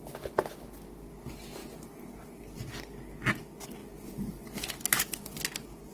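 Hands handling a tarot-style card deck and its paper guidebook on a tabletop: faint, scattered light taps and rustles, with a small cluster of clicks about four and a half seconds in.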